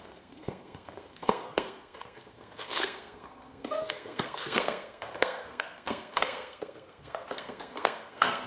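Clear plastic blister packaging being pried and pulled away from its card backing by hand, the plastic crackling and crinkling irregularly.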